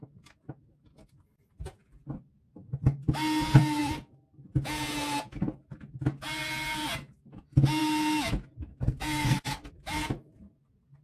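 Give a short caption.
Small cordless electric screwdriver driving screws into a plastic glue-gun housing.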